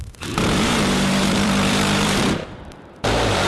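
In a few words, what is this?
Gatling gun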